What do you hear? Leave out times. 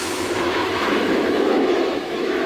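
Boeing 787-8 Dreamliner's jet engines, a loud steady roar as the airliner moves along the runway.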